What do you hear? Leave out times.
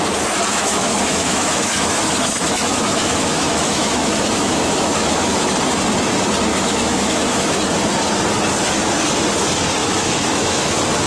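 Double-shaft shredder running under load, its two cutter shafts tearing bags into small pieces: a steady, loud mechanical noise without a break.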